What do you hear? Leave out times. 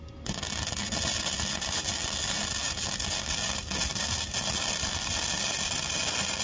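MIG welder arc crackling as it lays four runs of weld on a car's rear floor pan.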